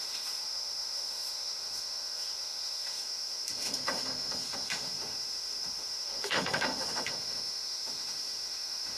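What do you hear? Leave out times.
Bamboo slats knocking and clattering as they are fitted into a bamboo fence.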